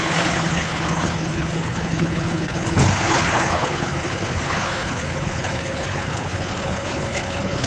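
Cab noise of a BS6 Ashok Leyland Ecomet diesel truck cruising at highway speed: a steady engine hum over road rumble, with a brief louder rush about two and a half seconds in.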